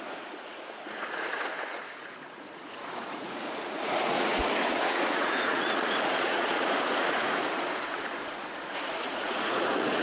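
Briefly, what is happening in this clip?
Ocean surf breaking on a black sand beach.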